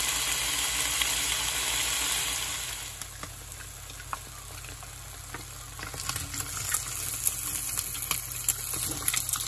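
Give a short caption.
Whole yellow croakers sizzling as they pan-fry in oil.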